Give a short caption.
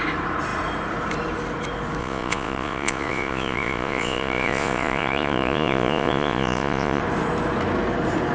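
Eurocopter EC135 police helicopter circling at a distance: a steady drone from its rotors and engines.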